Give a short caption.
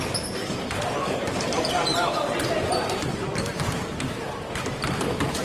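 Many voices talking at once in a large gym, with a basketball bouncing and sneakers squeaking on the hardwood floor.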